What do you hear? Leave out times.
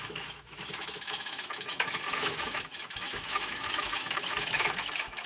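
Short 3-metre manual chain hoist being hauled by hand to lift a speaker-cabinet array: steady rapid metallic clicking and chain links rattling through the hoist.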